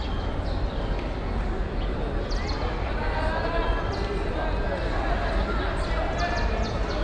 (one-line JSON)
{"title": "National Dr. Sun Yat-sen Memorial Hall, Taiwan - Sightseeing", "date": "2015-06-22 15:17:00", "description": "A lot of Chinese tourists, Sound of thunder, Very hot weather, Bird calls", "latitude": "25.04", "longitude": "121.56", "altitude": "12", "timezone": "Asia/Taipei"}